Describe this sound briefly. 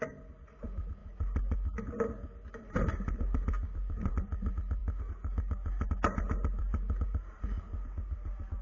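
A 4x4 speedcube being turned rapidly right next to the microphone: a dense, continuous clatter of plastic layer turns over a low handling rumble. The clatter fades.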